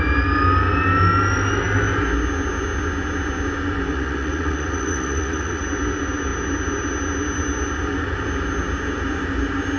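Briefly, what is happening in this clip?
Light turbine helicopter's engine and rotor heard from the cockpit on the ground.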